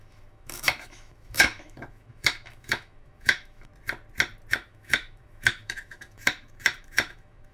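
Chef's knife cutting a carrot on a wooden cutting board: a steady run of sharp knocks, about two or three a second, as the blade goes through the carrot and strikes the board.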